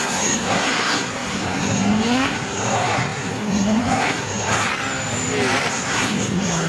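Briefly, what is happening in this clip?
High-boost turbocharged Toyota engine revving hard during a burnout, its pitch repeatedly rising and falling as the throttle is worked. The rear tyres are screeching as they spin against the track.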